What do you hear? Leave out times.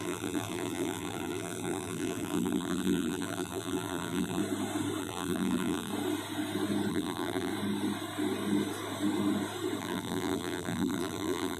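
Cabin noise inside a turboprop airliner on descent: a loud, steady rushing from the propellers and engines over a deep steady hum.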